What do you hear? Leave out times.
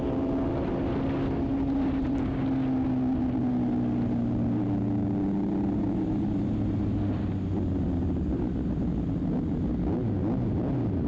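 Motorcycle engine running on the road under a steady rush of wind noise.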